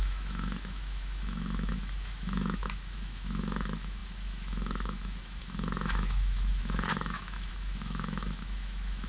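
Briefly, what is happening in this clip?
A nursing mother cat purring.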